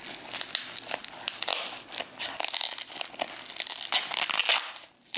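Bubble wrap and plastic packaging crinkled and pulled apart by hand, a dense run of crackles and rustles that stops about four and a half seconds in.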